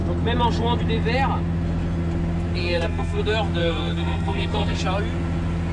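Massey Ferguson 8470 tractor's diesel engine heard from inside the cab, running at a steady pitch under load while pulling an eight-furrow mounted plough.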